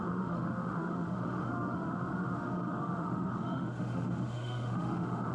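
A radio receiver gives out steady static hiss and crackle over a low hum: the crackling and cracking of lightning discharges picked up from a nearby thunderstorm.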